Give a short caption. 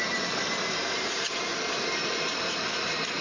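Union Pacific diesel freight locomotives, GE C44-9W and EMD SD60M units, rolling slowly past at close range: a steady engine and cooling-fan drone with a faint high whine and scattered sharp clicks.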